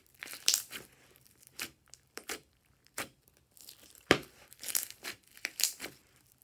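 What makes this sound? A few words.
slime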